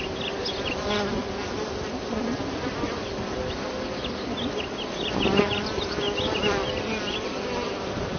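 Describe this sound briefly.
Honey bees buzzing at a hive entrance: a steady hum of many wings, with single bees buzzing loudly past close by several times.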